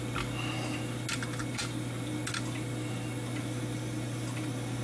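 A handful of small, sharp metallic clicks of brass clock parts being handled as a hand is fitted onto the arbor of an English eight-day clock movement, clustered between about one and two and a half seconds in, over a steady low hum.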